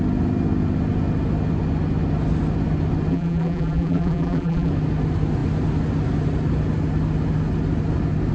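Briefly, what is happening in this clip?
A 1958 Volkswagen Beetle's air-cooled flat-four engine running steadily.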